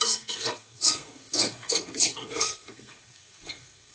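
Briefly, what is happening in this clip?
Metal cooking utensils scraping and clanking against steel woks as instant noodles are stir-fried, a rapid irregular clatter over a low frying sizzle.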